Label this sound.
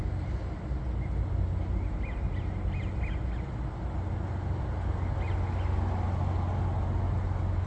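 bird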